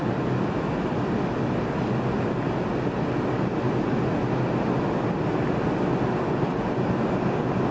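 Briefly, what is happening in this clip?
Steady cabin noise of a McDonnell Douglas MD-82 airliner climbing after takeoff: the rush of airflow and its rear-mounted Pratt & Whitney JT8D turbofans running at climb power, an even, unbroken drone.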